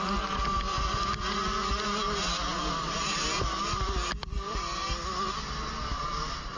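Motocross bike engine running hard at high revs, heard close up from a rider's helmet camera, with a heavy low rumble under it. The engine note holds high and steady, with a brief cut-out about halfway through.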